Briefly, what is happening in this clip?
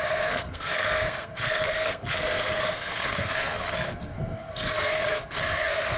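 Hand-held steel turning tool cutting into a large wooden blank spinning on a wood lathe.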